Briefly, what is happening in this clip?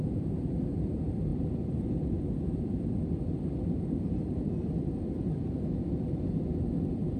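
Steady cabin noise of a jet airliner in flight: engine and rushing-air noise, deep and even, with no change in pitch or level.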